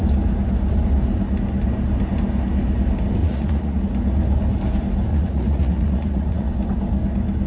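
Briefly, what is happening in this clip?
Cabin noise of a Volvo B11RT coach cruising at motorway speed: a steady drone from its six-cylinder diesel, with tyre and road rumble and a constant hum.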